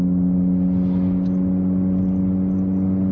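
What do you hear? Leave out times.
Ford Focus ST 225 Mk2's turbocharged five-cylinder engine running at a steady cruise, heard from inside the cabin as an even drone that slowly sags in pitch.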